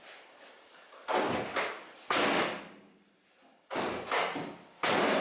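Front cab door of a 1973 VW Bay Window camper being opened and shut twice, each time a couple of latch clicks followed by the door closing with a solid thud. The door is being tried for fit against its freshly repaired lower A-post.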